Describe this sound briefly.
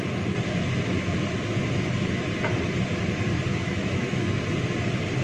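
Stone pestle (ulekan) grinding fried sambal ingredients in a stone mortar (cobek): a steady crushing and scraping.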